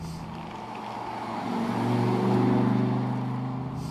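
Audi urS4's turbocharged 2.2-litre inline-five (AAN, big GT3071R turbo, 3-inch exhaust) running under throttle. The engine note swells, loudest about two and a half seconds in, then eases off.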